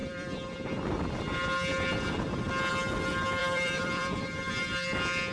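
ACA P-15 rotating horn siren sounding a steady single-pitch alert tone, growing louder and then fading as the turning horn sweeps past, loudest about two and a half seconds in. Strong wind buffets the microphone under it.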